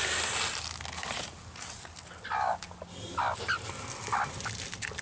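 Hens clucking: about four short calls, roughly a second apart, from about halfway on, with a rustle at the start.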